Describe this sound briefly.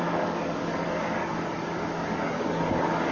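Distant search-and-rescue helicopter in flight.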